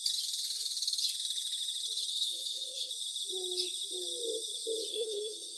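Nature soundtrack: steady high-pitched chirring of crickets, joined about halfway through by a lower call repeated in short notes.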